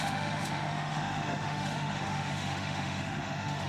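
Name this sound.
tractor engine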